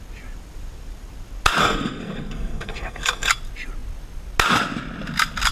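Two gunshots about three seconds apart, each a sharp crack with a short echoing tail. Each shot is followed about a second later by a pair of quick, fainter clacks.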